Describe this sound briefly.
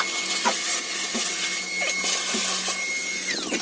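Cordless drill running steadily.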